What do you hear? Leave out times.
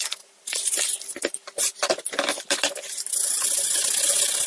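Knife clicking and scraping as it trims cured epoxy resin off a clock's edge.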